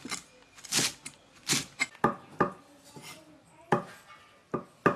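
A steel cleaver chopping through garlic chive stalks and soft chicken blood curds onto a wooden chopping board: about eight sharp knocks at uneven intervals.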